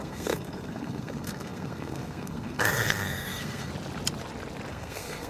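Steady rain falling on a tent, with a few small clicks of utensils on a bowl. About two and a half seconds in, a loud satisfied "kha" exhale from a person eating.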